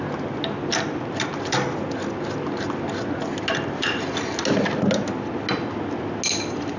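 Irregular sharp metal clicks and clinks as a steel ARES harmonic balancer puller is handled and lifted off the loosened harmonic balancer.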